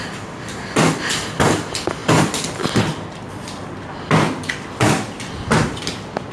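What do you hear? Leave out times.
Kicks landing on a hand-held padded kicking shield.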